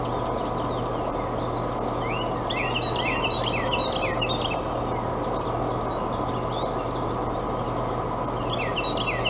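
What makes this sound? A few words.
songbird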